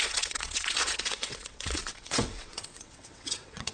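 Foil wrapper of a Pokémon Sun & Moon booster pack crinkling and tearing as it is opened by hand: a quick run of sharp crackles that thins out to a few scattered ticks a little over halfway through.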